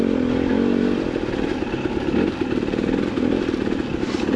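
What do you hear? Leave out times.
Dirt bike engine running at low revs on a trail ride, its note rising and falling with the throttle, with a few short knocks over the rough ground.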